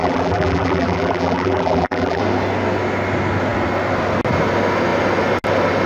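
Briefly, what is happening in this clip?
Milk chiller's refrigeration unit running, compressor and condenser fans, while it is charged with refrigerant: a steady hum under an even rush of air, broken by a few brief dropouts.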